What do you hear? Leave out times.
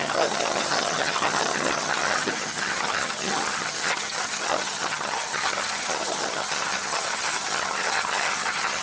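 Steady rushing hiss of a ski or snowboard sliding continuously over packed, groomed snow.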